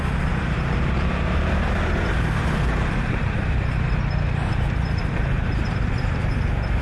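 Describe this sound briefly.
Honda Pop 110i's small single-cylinder four-stroke engine running steadily as the motorcycle creeps through heavy traffic, mixed with the engines of the trucks and buses close alongside.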